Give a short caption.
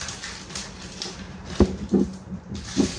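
Clear plastic shrink wrap on a phone box crinkling and tearing as it is pulled off by hand, in irregular crackly bursts.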